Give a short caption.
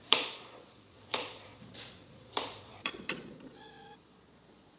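Knife chopping cucumber on a wooden cutting board.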